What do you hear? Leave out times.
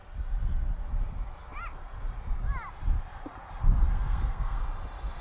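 Thin, steady high whine of a 50 mm electric ducted fan jet flying overhead, under loud gusts of wind on the microphone.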